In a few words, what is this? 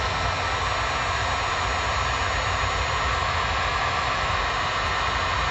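heat gun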